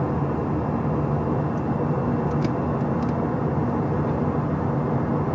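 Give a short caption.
Steady cabin drone of an Airbus A321's CFM56-5B turbofan engines and rushing air, heard from inside the cabin.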